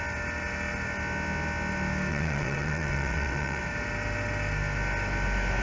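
Steady electrical hum of running workbench repair equipment, with several high steady whining tones over a low rumble and no change in level.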